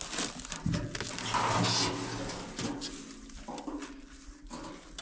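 An old galvanized steel water container being handled in dry brush: metal scraping and brush rustling, with a low groan about half a second in.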